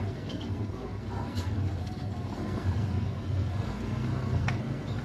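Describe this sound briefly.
Metal ladle clinking against a large pot and a ceramic bowl as soup broth is scooped and poured, with a few sharp clinks scattered through, over a steady low hum.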